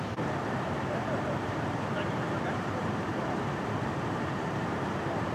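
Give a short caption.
A fire ladder truck's diesel engine running steadily, with indistinct voices underneath.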